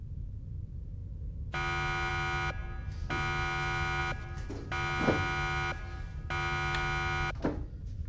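Electric door buzzer sounding four times in a row, each buzz about a second long with short gaps, over a steady low hum: someone is ringing at the entrance. A sharp knock falls during the third buzz, with a few softer knocks afterwards.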